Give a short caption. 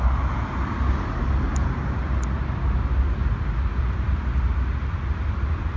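Steady road traffic noise from a nearby motorway, a continuous hiss over a deep low rumble.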